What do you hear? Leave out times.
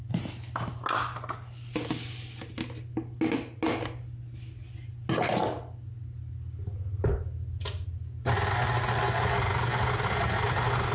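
Several sharp knocks and clunks.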